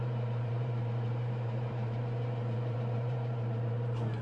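Weiler DA260 engine lathe running in high range: a steady hum from the spindle drive and gearbox. A few sharp clicks come near the end as the controls are worked, and the machine begins to wind down.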